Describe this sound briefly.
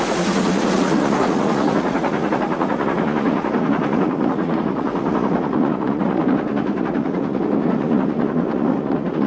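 LNER K4 2-6-0 steam locomotive hauling a passenger train, its exhaust beating steadily with the rumble of the coaches.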